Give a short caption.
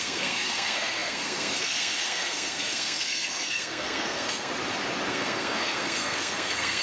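Freight train of tank cars rolling steadily past on curved track: continuous rail and wheel noise with a thin, high, steady wheel squeal from the flanges grinding on the curve.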